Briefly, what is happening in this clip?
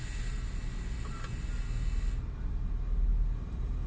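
A steady low machinery rumble.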